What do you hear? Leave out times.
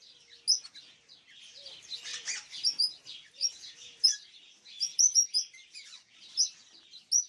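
Caged parrots calling in an aviary.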